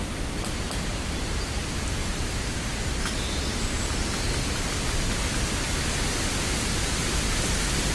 Niedertiefenbach, Beselich - squeaking tree, forest ambience
Beselich Niedertiefenbach, forest edge, wind and squeaking trees, evening ambience
(Sony PCM D50, DPA4060)